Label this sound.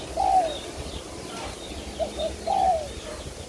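dove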